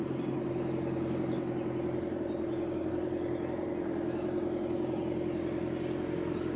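A steady, loud mechanical hum that holds one pitch, with small parrots chirping faintly and repeatedly above it.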